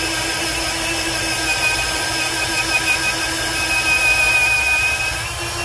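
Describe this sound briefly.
Cordless drill boring a hole through a wooden bunker board with a long 5/8-inch wood drill bit, its motor whining steadily.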